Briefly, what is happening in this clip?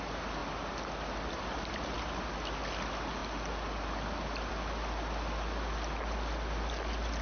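Missouri River floodwater flowing and rushing in a steady wash of noise.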